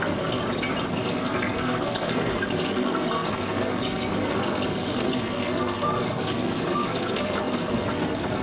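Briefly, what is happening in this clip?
Salt water running in a thin, steady stream into a glass demijohn of phytoplankton culture, splashing and trickling as the jug fills.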